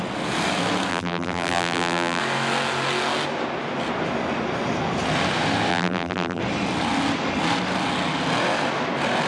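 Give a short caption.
Monster truck engine running hard and revving, its pitch rising and falling as the throttle is worked.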